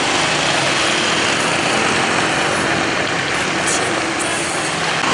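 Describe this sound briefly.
Town street traffic.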